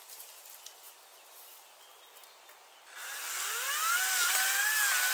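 Parkside cordless battery chainsaw switched on about three seconds in: its electric motor's high-pitched whine rises quickly in pitch, then holds with small dips.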